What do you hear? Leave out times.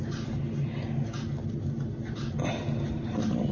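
A steady low hum, with faint soft rustling and pressing as hands roll a log of bread dough on a wooden board.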